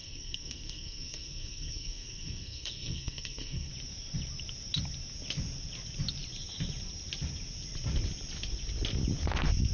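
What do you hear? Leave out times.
Small clicks, rustles and handling noises of thread seal tape being wrapped onto a water tank tap's threaded fitting.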